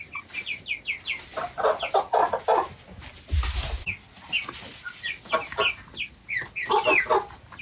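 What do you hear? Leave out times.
Chickens clucking and chattering in many short calls.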